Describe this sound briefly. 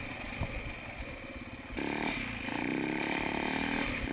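Dirt bike engine heard from the rider's position while riding a trail.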